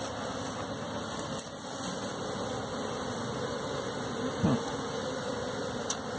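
A mass of honeybees buzzing in a steady hum, a colony just shaken out of its frames and crowding over an open hive box. About four and a half seconds in, one brief louder buzz drops in pitch.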